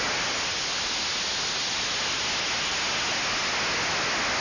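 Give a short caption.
Onboard sound of a high-power rocket flight on a CTI J285 motor.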